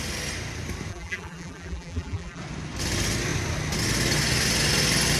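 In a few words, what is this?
engine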